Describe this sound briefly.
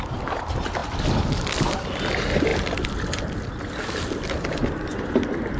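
Wind buffeting the microphone in a steady low rumble, with rustling and small knocks of the camera being handled and bumped as the wearer bends over.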